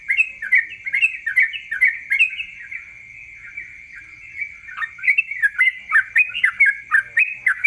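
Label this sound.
songbird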